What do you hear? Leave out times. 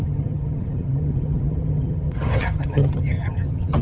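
Road and engine rumble inside a moving car's cabin.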